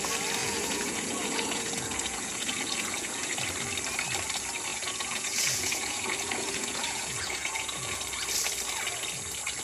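Steady running and splashing of water as plants are watered by hand from a bucket and can, with a thin steady high tone behind it.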